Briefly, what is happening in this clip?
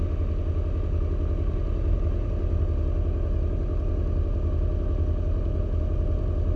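Socata TB9 Tampico's four-cylinder Lycoming piston engine and propeller running at taxi power, heard from inside the cockpit.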